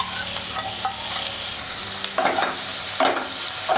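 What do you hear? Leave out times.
Chopped vegetables sizzling in butter and oil in a nonstick kadai, stirred with a wooden spatula.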